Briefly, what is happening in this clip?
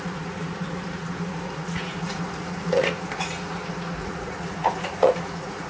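Metal ladle stirring meat and chilli powder frying in oil in a cooking pot, over a steady hum.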